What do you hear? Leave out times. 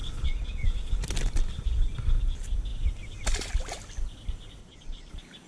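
Wind rumbling on an action camera's microphone, with birds chirping in the background and knocks and rustles as a small bass is handled on the line.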